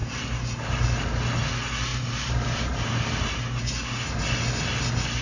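Airbrush spraying a thinned black base coat: a steady hiss of air and paint that starts just after the beginning and cuts off shortly before the end, over a constant low hum.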